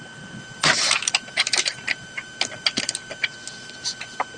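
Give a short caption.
Plastic Lego bricks clicking and rattling as a built Lego model is picked up, handled and turned over: a series of irregular sharp clicks.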